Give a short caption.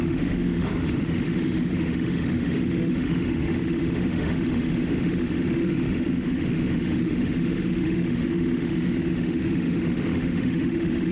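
Cabin sound of a Boeing 787-8 airliner taxiing: a steady drone from its engines at taxi power and the airframe, with several steady low tones and no change in level.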